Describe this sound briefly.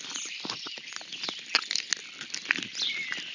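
Birdsong: a chorus of small birds chirping and twittering continuously, with many small clicks scattered through it.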